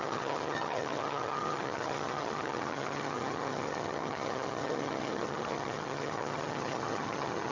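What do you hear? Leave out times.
Extec S-5 mobile screening plant running as it sieves black soil: a steady, dense mechanical rattle over a diesel drone. A Cat 950H wheel loader's diesel engine works alongside.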